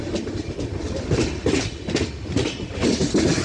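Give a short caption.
Indian Railways passenger coach running along the line, heard from its open window.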